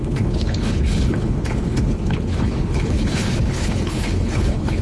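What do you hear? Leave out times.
A person chewing Taco Bell food close to the microphone, with scattered small mouth clicks and crunches over a steady low hum.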